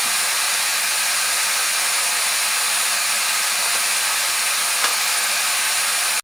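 Electric space heater running in a small garage: a steady, even airy hiss with no change in level.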